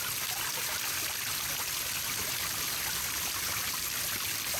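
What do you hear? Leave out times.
Small garden pond waterfall: water spilling steadily over stacked rocks and splashing into the pond, a bright, even splashing with a fine patter of drops.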